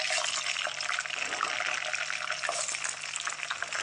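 Raw potato fries going into a wok of hot oil and deep-frying: a dense, crackling sizzle that slowly eases off.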